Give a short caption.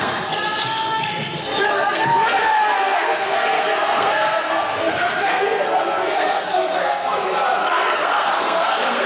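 Basketball game in a gym: a ball bouncing on the hardwood court among indistinct shouts and calls from players and spectators, echoing in the hall.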